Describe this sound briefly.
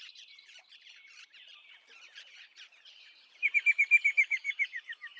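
Rosella calling.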